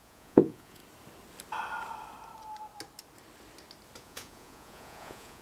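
A single sharp knock, then about a second later a short tone that falls slightly in pitch, with scattered light clicks and ticks around it.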